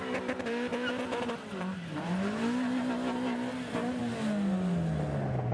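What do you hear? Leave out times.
Twin-cam Toyota Corolla AE86's engine revving up and down over and over as the car spins donuts, its rear tyres squealing on the wet tarmac.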